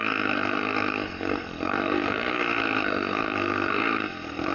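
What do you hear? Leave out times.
Honda XL 125 R's single-cylinder four-stroke engine revving and easing off in quick throttle bursts during an off-road ride.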